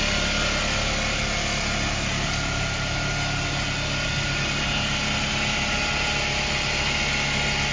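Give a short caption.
Clarke Boost 24 orbital floor scrubber running at low speed with extra pressure, its red surface preparation pad scrubbing wax off the floor with plain water; a steady motor hum with the vacuum motor switched off.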